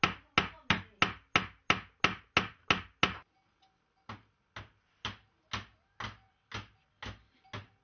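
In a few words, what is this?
hammer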